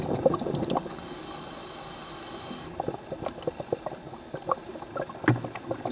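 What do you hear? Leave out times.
A scuba diver breathing underwater, heard through the camera housing: a high hiss of inhalation through the regulator alternates with a rushing, bubbling surge of exhaled air. This makes about three breath cycles, with small clicks and knocks scattered throughout.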